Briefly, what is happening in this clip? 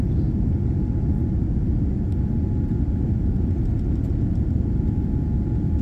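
Cabin noise of a Boeing 787-9's Rolls-Royce Trent 1000 engines at takeoff thrust, heard from a window seat near the wing as the jet lifts off the runway and climbs: a steady, loud low rumble of engines and airflow.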